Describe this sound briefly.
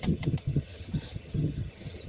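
Socket ratchet clicking in quick runs as 8 mm valve cover bolts are backed out of a Kohler V-twin cylinder head.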